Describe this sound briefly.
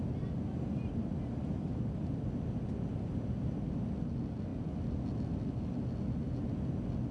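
Airliner cabin during the takeoff roll and liftoff: the jet engines at takeoff power make a loud, steady rumble that holds unbroken throughout.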